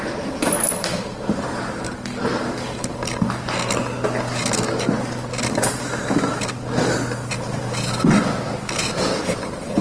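Irregular small clicks, clinks and rustles of someone moving about among clutter and debris, with a faint low steady hum that stops about eight and a half seconds in.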